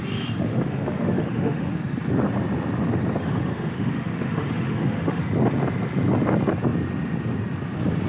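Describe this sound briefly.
Motorcycle riding along a road: wind rumbling on the microphone with the bike's engine running underneath.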